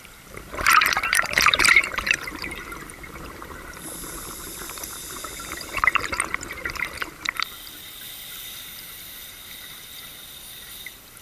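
Scuba diver's regulator exhaust bubbles, heard close up underwater: two bursts of bubbling about five seconds apart, the first louder, with a faint hiss between them.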